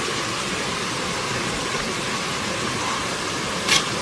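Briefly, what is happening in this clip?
Steady outdoor hiss with a few sharp knocks on top.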